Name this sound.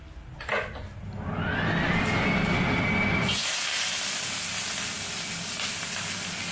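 frying food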